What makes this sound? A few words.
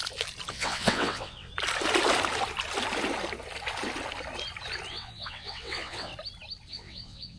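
water splashing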